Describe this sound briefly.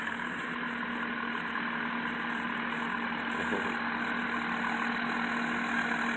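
Diesel engine of a John Deere tractor running steadily as it pulls a seed drill.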